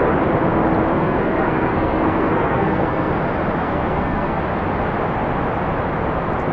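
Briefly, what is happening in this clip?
Jet engine noise from an Airbus A330-200's Rolls-Royce Trent 700 engines.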